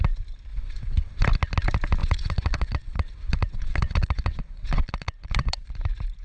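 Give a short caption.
Norco Shore 2 full-suspension mountain bike riding down a dirt forest trail, heard from a chest-mounted camera.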